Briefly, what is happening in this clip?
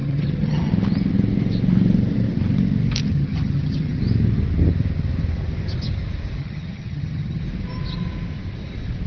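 Maruti Suzuki Swift Dzire's 1.3-litre DDiS four-cylinder diesel engine idling, a steady low rumble.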